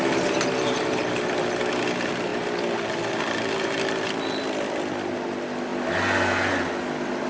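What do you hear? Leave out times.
Small open three-wheeled GoCar's engine idling steadily in street traffic.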